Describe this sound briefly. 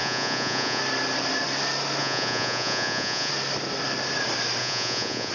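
Motorboat engine running steadily at speed, a constant drone with a high whine, over the hiss of the boat's churning wake.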